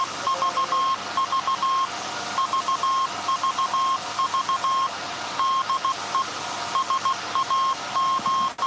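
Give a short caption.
Morse code from the 1924 Alexanderson alternator transmitter SAQ, heard as a single high beep keyed on and off in dots and dashes as the message is sent. A steady machine-hall noise runs underneath.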